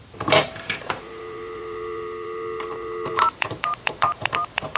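An AT&T touch-tone desk phone's handset lifted off the cradle with a click, then a steady dial tone for about two seconds, cut off by a quick run of about ten short touch-tone key beeps as the number is keyed in.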